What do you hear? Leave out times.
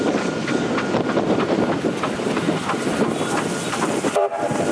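K class steam locomotive K153 passing close by with a rake of red heritage carriages and a T class diesel at the rear: a loud, steady rush of wheels on rail with clicks over the rail joints.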